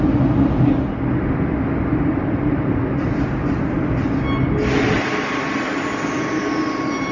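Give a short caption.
Warsaw Metro train at the platform: a steady low hum of the train.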